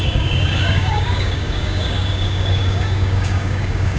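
Road traffic ambience: a steady low hum of vehicles running, with faint distant voices and a thin, steady high-pitched whine over it.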